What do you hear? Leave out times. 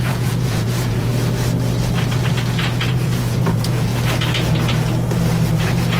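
Steady low hum of a small room, with faint intermittent rustling and light taps of handling around an ironing board.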